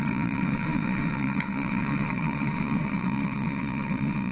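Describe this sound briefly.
Steady rolling noise of a dry-land dog rig's wheels running over hard beach sand as a four-dog team pulls it along, a continuous low rumble with a faint steady hum above it.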